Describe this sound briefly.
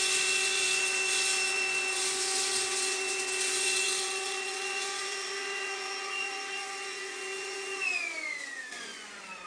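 Handheld vacuum cleaner switched on.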